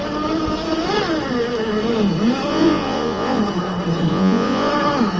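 The 50-turn electric motor and geared drivetrain of a 1/10-scale RC crawler whining, the pitch rising and falling as the throttle is eased on and off while it crawls over rock.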